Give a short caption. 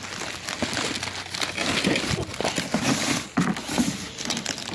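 Plastic wrapping crinkling and cardboard rustling as plastic-wrapped antenna elements are handled in their box, with irregular crackles and a few louder knocks.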